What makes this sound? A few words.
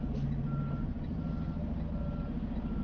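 backup alarm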